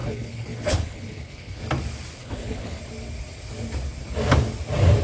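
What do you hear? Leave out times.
Fowler narrow-gauge steam locomotive moving off slowly: a low rumble broken by irregular sharp clanks and knocks.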